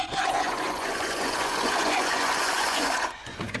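Rapid, continuous slurping of iced coffee drinks through straws, lasting about three seconds and stopping suddenly.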